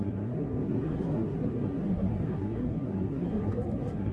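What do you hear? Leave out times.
Cabin noise inside an Airbus A320-216 on approach: a steady rush of air with the even hum of its CFM56 engines, a low drone and a faint higher whine over it.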